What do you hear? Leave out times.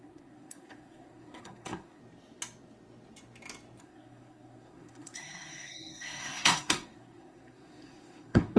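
Cordless drill/driver driving in the screws that mount a circuit board and its metal bracket.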